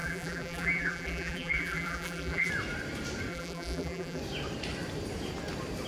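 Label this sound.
animal call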